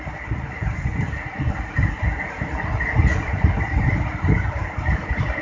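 Low, uneven background rumble with a faint steady high-pitched whine underneath, room noise picked up by a phone microphone.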